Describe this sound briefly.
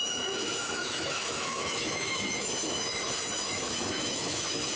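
Freight train of grain hopper cars rolling past close by, its wheels squealing in several high, steady tones over a continuous rumble as the cars round the curve.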